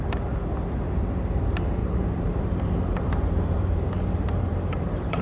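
Steady low engine drone with a deep hum across open water, with a few faint sharp ticks scattered through it.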